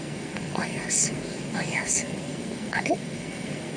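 A person speaking very softly, almost whispering: three short hushed utterances, the first two ending in a hiss, over near silence.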